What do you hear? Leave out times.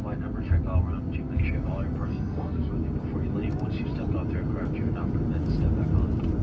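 Boeing 737 cabin during taxi: the steady low rumble of the jet engines at idle and the wheels rolling, slowly getting a little louder, with passengers talking indistinctly over it.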